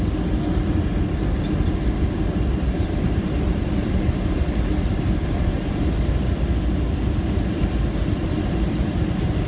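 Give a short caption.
Cabin noise of a Boeing 757-200 rolling along the runway just after landing.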